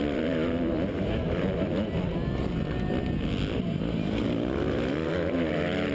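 Motocross bike engine revving hard, its pitch climbing and dropping again and again as the throttle is worked through the track's turns and jumps.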